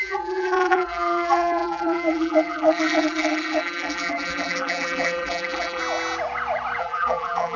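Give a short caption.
Several fire-vehicle sirens sounding together as a commemorative tribute at 'W' hour, switching between a fast warbling yelp and a slow rising-and-falling wail.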